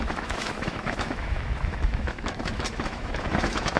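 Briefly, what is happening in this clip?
Mondraker Foxy full-suspension mountain bike descending a rocky dirt singletrack: tyres rolling over loose stones and the bike rattling over bumps.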